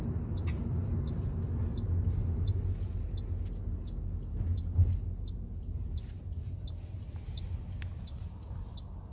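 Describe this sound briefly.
Engine and road rumble inside a moving car's cabin. It eases to its quietest as the car slows at a traffic-light intersection and builds again as the car pulls away.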